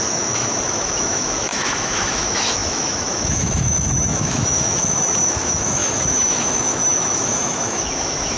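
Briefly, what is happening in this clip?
Steady high-pitched insect chorus.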